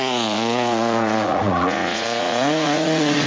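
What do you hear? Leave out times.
Rally car engines at racing speed, the pitch repeatedly rising and falling with throttle and gear changes through corners.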